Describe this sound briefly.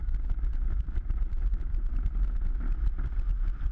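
Car driven hard across a dirt track, heard from inside: a heavy, steady rumble of engine and wind buffeting, with many small knocks and rattles.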